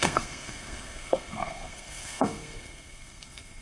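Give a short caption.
Scattered light clicks and knocks, about a dozen.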